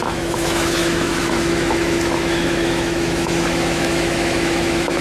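A steady low hum held at one pitch, with a few faint sharp clicks over it, one about a quarter second in and others near three and a half and five seconds.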